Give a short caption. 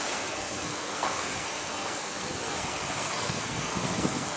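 Wind blowing across the microphone over a steady rushing outdoor noise, with a few low gusty rumbles.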